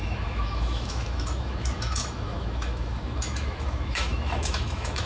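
Scattered light metallic clicks and ticks of wire being hooked onto a chain-link fence by hand, one sharper click about four seconds in, over a steady low rumble.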